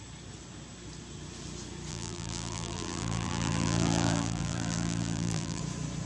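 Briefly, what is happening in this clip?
A motor vehicle passing on a nearby road.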